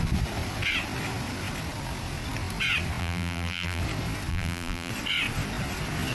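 Four short, faint calls from a bird, spaced one to two seconds apart.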